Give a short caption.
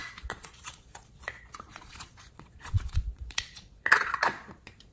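Slime squeezed and pulled by hand, making irregular sticky clicks and pops, with plastic slime containers handled.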